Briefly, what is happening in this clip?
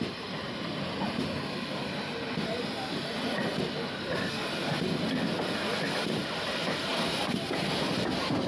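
Great Western steam tank locomotive No. 5526 and its coaches drawing into the station, growing steadily louder as they come alongside.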